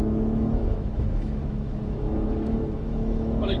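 Nissan 350GT's naturally aspirated 3.5-litre V6 heard from inside the cabin, running at a fairly steady pitch as the car drives along.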